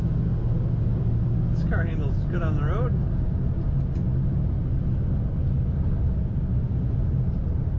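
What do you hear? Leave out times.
A 1939 Plymouth street rod's engine and road noise heard from inside the cabin while cruising on the highway: a loud, steady low drone.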